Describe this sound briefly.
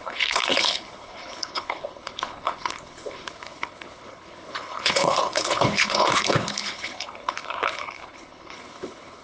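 Objects being crushed under a car wheel.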